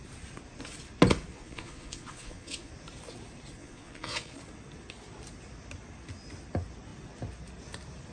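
Spatula scraping cake batter from a mixing bowl into a metal tube pan, with soft scrapes and scattered light knocks of the spatula against bowl and pan; the loudest knock comes about a second in.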